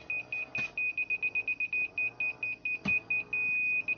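Laser receiver on a grade rod beeping as it picks up a rotating laser level's beam: rapid beeps at one high pitch, changing to a continuous tone about three and a half seconds in, the receiver's signal that it sits on grade with the beam. Two short knocks, about one and three seconds in.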